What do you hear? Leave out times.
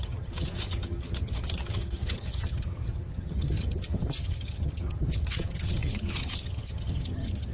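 Metal climbing gear, carabiners and cams on a harness rack, jingling and clicking together as the climber moves, over a steady low rumble.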